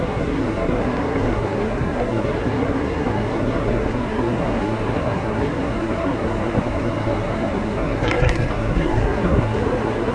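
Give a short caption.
Alfa Romeo 156 driving at a steady speed, its engine and tyre noise heard from inside the cabin as an even rumble.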